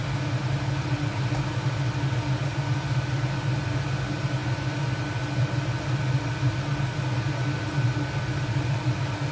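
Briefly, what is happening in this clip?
Steady motor hum with a faint high whine.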